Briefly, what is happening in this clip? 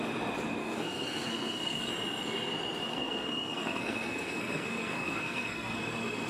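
Subway train noise in the station: a loud, steady rumble with a high metallic wheel squeal held over it.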